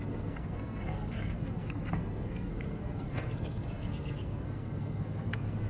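Steady low hum and rumble of open-air ambience on a small fishing boat on a lake, with scattered bird chirps and one sharp tick about five and a half seconds in.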